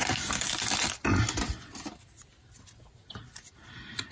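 Foil trading-card pack wrapper crinkling and tearing as it is pulled open, for about the first second and a half. After that it is mostly quiet, with a few faint taps as the cards are handled.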